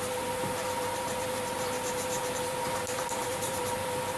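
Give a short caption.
Coloured pencil shading on drawing paper: faint scratching strokes, over a steady faint hum.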